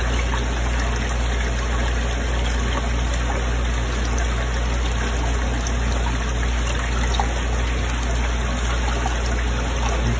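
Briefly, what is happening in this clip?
Water trickling and running steadily in a koi fry tank, over a low steady hum.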